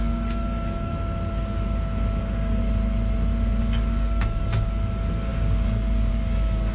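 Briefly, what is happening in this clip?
Volvo EWR150E wheeled excavator working: steady diesel engine running with a high whine that dips in pitch now and then, and a few short clicks.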